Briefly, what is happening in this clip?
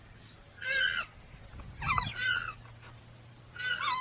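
Purple gallinule calls.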